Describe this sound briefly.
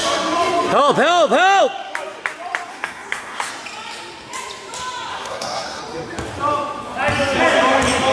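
Basketball game sounds echoing in a large gymnasium: a ball bouncing on a hardwood court, sneakers squeaking on the floor, and players and spectators calling out.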